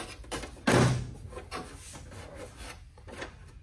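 A traffic signal housing being handled: one loud thunk about a second in, followed by lighter clicks and rubbing.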